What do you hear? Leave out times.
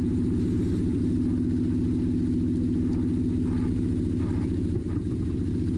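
Engine on a fishing boat running steadily with an even, rapid pulse.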